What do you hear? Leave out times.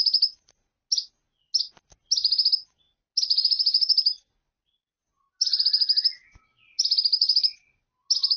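Caged male sunbird, the 'kolibri ninja' of Indonesian bird-keepers, singing in repeated short bursts of high, rapid notes with brief pauses between them.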